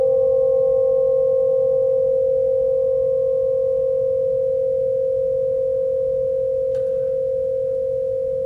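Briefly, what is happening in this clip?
A single long ringing tone, steady in pitch with fainter higher overtones, slowly fading away.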